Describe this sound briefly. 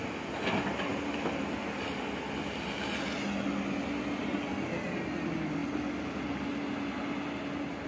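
Steady hum of a diesel excavator's engine working in the riverbed.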